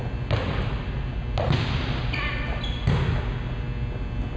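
A volleyball being passed and set back and forth: several sharp slaps of the ball on hands and forearms, roughly a second or more apart, the loudest a little under two seconds in.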